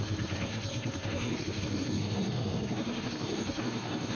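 Motorboat engine running steadily with a rapid, even chugging.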